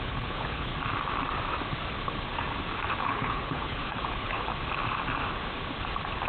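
A kitten sniffing and licking at soft cooked squash: faint, scattered small wet mouth clicks and soft sniffs.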